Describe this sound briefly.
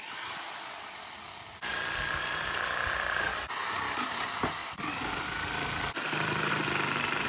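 Corded reciprocating saw cutting through the wooden 2x4 frame, running in several stretches with abrupt breaks between them.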